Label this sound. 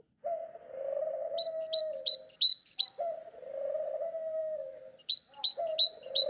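dove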